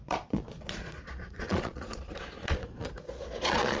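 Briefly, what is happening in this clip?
Crinkling and tearing of a thin clear plastic bag and packaging being pulled open to free an action figure, in irregular bursts with short pauses and scattered clicks.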